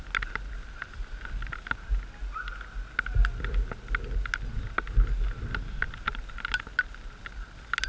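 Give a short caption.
Dog sled running along a snow trail: a steady hiss of the runners sliding over snow, with scattered sharp clicks and knocks from the sled and harness.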